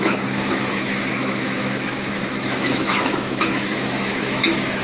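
A long steel spoon stirring boiled kidney beans through hot masala in an aluminium pressure cooker. The masala sizzles steadily, with a few scrapes and knocks of the spoon against the pot.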